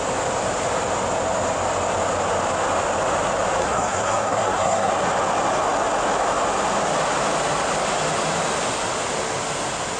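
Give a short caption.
Siemens ER20 diesel-electric locomotive passing by.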